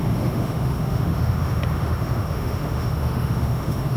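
A cricket chirping in even, high-pitched pulses, a few a second, over a low steady hum.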